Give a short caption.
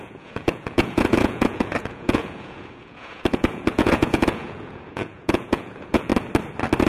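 Fireworks display.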